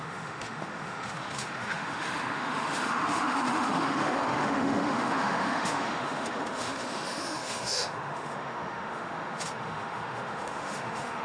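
A car passing by, growing louder to a peak about four and a half seconds in and then fading away, over light scuffing footsteps of a toddler on pavement and grass. A short, sharper sound stands out a little past seven and a half seconds in.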